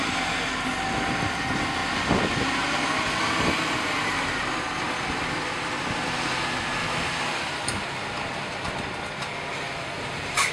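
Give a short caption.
Concrete mixer truck's diesel engine running as the truck drives slowly past, its pitch rising and falling.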